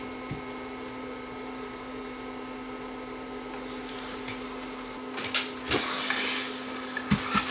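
Steady low electrical hum on a repair bench. From about four and a half seconds in come handling noises and a few sharp knocks as the opened stereo receiver's chassis and parts are moved about.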